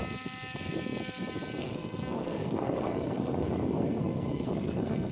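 RC paramotor trike's propeller motor running with a steady drone as it flies past close by, with a loud rumbling buffeting noise over it.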